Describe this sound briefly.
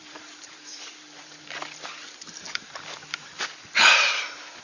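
Light, scattered clicks and crackles of movement over dry leaves and undergrowth.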